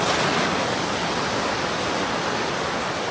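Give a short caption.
Ocean surf breaking on a beach.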